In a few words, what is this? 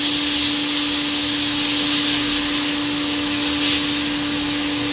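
sandblaster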